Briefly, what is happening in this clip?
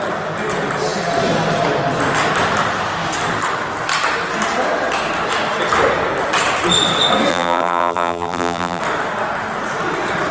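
Table tennis rallies: the ball clicks off the paddles and the table in quick, irregular series, with a few short high squeaks between the strokes.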